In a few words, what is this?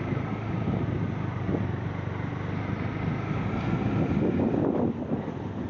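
wind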